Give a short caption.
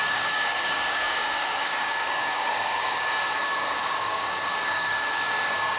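Handheld hair dryers blowing steadily to dry fresh paint on plaster frames faster.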